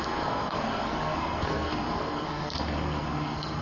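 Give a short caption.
Scattered sharp clicks and small knocks, coming in short clusters, over a steady low hum.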